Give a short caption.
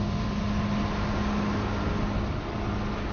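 Older John Deere combine running steadily with a droning hum while harvesting corn.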